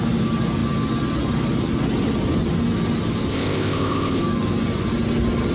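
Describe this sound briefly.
Hydraulic scrap metal baler running, a steady hum from its hydraulic power unit.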